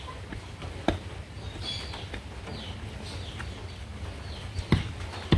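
Digging bar thudding into wet, muddy soil, about five irregular strikes while a post hole is dug. Small birds chirp in the background.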